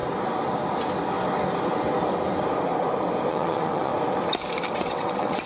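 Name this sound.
hammer on anvil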